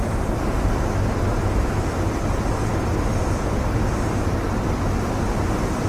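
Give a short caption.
Ocean surf breaking on a rocky shore.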